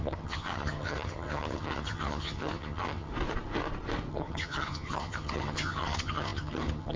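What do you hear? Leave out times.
Mouth crunching and chewing refrozen block ice coated in matcha powder, picked up close by a clip-on microphone: a dense, rapid, irregular run of cracks and crunches.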